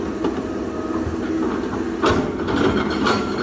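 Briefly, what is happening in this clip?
CAT 320D excavator's diesel engine running under load as the bucket digs and drags soil through tree roots and branches. Frequent sharp knocks and cracks of wood snapping and the bucket striking are heard over the steady engine hum.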